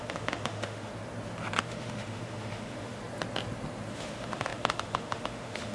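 Paper pages of a picture book being handled and turned: a run of light paper ticks and rustles, with louder page flicks about one and a half seconds in and again about five and a half seconds in, over a steady low hum.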